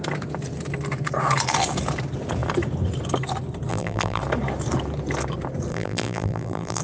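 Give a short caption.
Potato chips being crunched and chewed close to the microphone: irregular crunches and clicks over a low steady hum.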